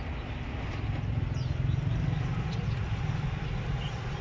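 Steady low rumble of nearby traffic engines, swelling a little midway, with a few faint short chirps from caged songbirds.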